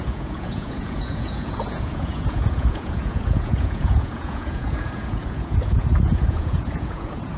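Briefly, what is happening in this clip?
Steady rush of flowing stream water, with a few faint bird chirps.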